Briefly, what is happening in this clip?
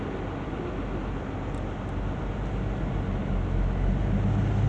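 Vehicle driving through deep floodwater.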